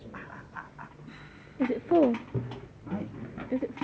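A man's voice making drawn-out, exaggerated vocal sounds rather than clear words: the two loudest calls, about two seconds in and again at the end, slide down in pitch.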